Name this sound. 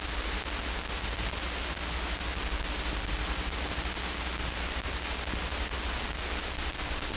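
film noise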